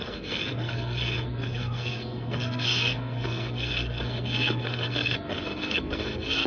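A knife blade shaving a thin bamboo strip, in repeated scraping strokes about two or three a second, as the strip is thinned and tapered to a fine point for a kite's curved frame.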